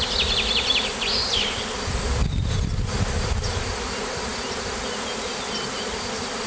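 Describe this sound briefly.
Dense cloud of honeybees flying in the open, a steady loud buzzing hum: an agitated colony driven out of its nest under the roof by the smell of mirbane (nitrobenzene) essence.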